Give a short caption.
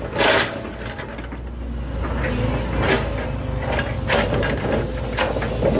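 Komatsu excavator engine running steadily while its grapple handles logs.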